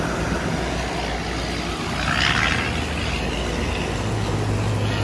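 Outdoor central air conditioner condensing unit running: a steady fan noise over the low hum of the compressor, which grows louder about three and a half seconds in.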